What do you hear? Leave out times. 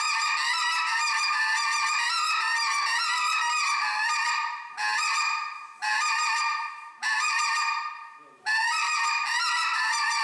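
A hand-blown reed call makes goose-like honking in long, wavering tones, broken by about a dozen short pauses.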